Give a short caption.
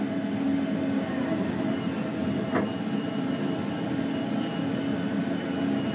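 Diesel engine of a Volvo tracked feller buncher with a Satco 630 felling head, running steadily.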